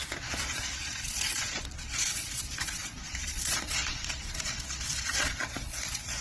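Packaging being crinkled and torn open by hand to unwrap a small item: a continuous crackly rustle with a few sharper crackles.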